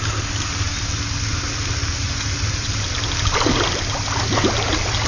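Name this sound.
water splashing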